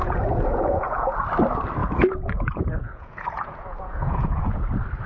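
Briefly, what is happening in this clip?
Muffled water noise picked up by an action camera held underwater, with scattered knocks.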